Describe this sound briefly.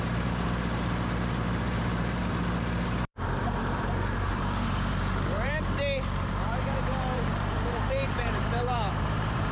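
Deutz D 6006 tractor's air-cooled diesel engine running steadily under load while driving the spreader through the PTO, a constant low engine note. It breaks off abruptly several times.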